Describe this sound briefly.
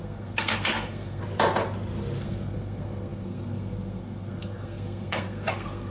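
A metal utensil and small plastic measuring cups clinking and tapping against a glass bowl.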